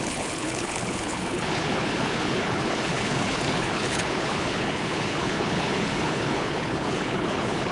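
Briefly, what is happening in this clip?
Eggs sizzling in hot fat on a steel griddle plate over a wood fire, a steady crackling hiss.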